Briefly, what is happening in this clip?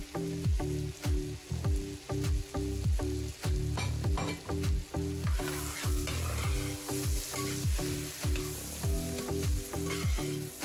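Sliced red onions frying in butter in a stainless steel pan, sizzling, with a metal spoon stirring and a few sharp clicks of the spoon against the pan. A low, regularly pulsing hum runs underneath.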